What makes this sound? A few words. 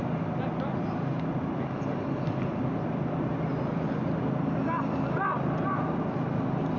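shouting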